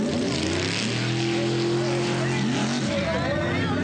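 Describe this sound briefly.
Mega mud truck engines revving hard as the trucks race through the mud.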